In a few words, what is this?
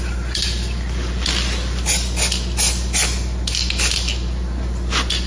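aerosol spray can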